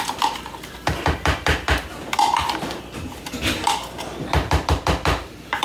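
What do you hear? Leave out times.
A spoon tapping and scraping against a bowl and cup while deviled-egg filling is scooped into a plastic bag.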